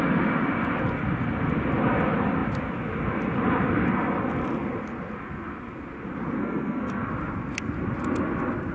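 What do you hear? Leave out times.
Airbus Beluga XL's two Rolls-Royce Trent 700 turbofans heard in flight.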